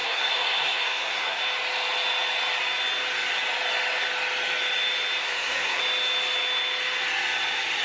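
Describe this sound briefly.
Revlon oval hot-air dryer brush running: a steady rush of air with a steady whine from its fan motor.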